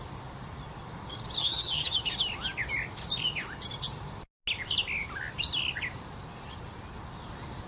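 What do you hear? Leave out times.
Garden warbler (Sylvia borin) singing.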